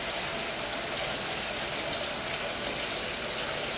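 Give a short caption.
Steady, even hiss of background noise with no distinct events.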